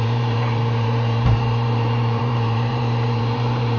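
A steady low electrical hum, with one soft low thump about one and a half seconds in.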